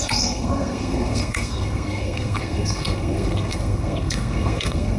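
A person eating fruit: quiet chewing with a few sharp mouth clicks spaced a second or more apart.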